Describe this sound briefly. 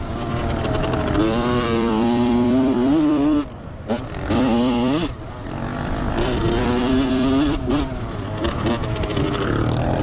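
Dirt bike engine heard from on board, revving up and down over and over as it is ridden.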